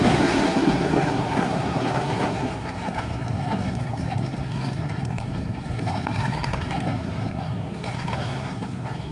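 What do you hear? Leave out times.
Dogs leaping off the bank into a pond.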